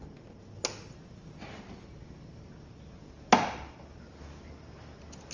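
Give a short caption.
Sharp clicks and knocks of parts and tools being handled in an engine bay.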